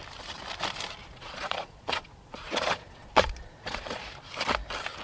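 Aluminium foil crinkling in short, irregular crackles as hands knead sticky dough in a foil bowl.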